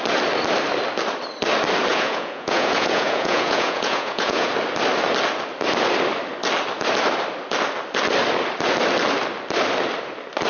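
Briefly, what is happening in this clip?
Geisha 'Color Explosions' firework compound cake firing a rapid string of shots and crackling star bursts.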